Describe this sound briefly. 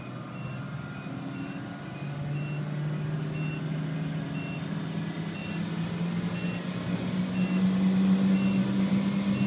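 A tuned Citroën DS3 Racing's turbocharged 1.6 four-cylinder pulling hard through the gears, heard inside the cabin.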